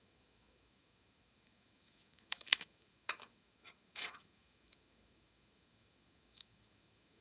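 Hands handling small plastic lip balm containers: a cluster of sharp plastic clicks and short taps through the middle, the loudest a single snap, then one small tick near the end.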